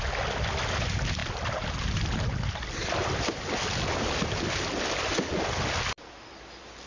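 River water running and splashing, with a heavy low rumble, and sharp splashes in the middle. The sound cuts off abruptly about five and a half seconds in, leaving a much quieter outdoor background.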